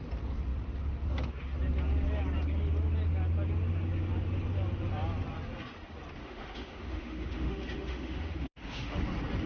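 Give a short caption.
A moving bus heard from inside the cabin: a heavy low rumble of engine and road noise that swells and eases.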